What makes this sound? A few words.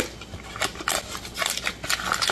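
butter wrapper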